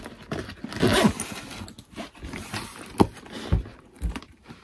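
Backpack and keychains being handled: soft rustles and knocks, a sharp click about three seconds in, then two low thumps.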